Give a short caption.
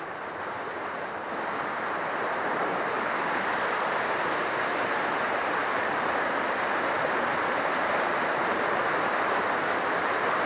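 Rushing water of a rocky forest stream running over stones.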